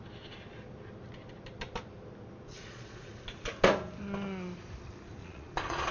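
Stainless steel sauté pan handled on a commercial gas range: light clinks, then a sharp metal clank about three and a half seconds in. A hiss starts about two and a half seconds in and grows louder near the end as mushrooms begin to sizzle in the pan.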